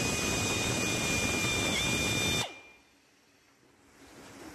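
Pneumatic air-motor drill running at speed: a loud rush of air with a steady high whine, which dips briefly about two seconds in and then cuts off suddenly. A softer hiss builds near the end.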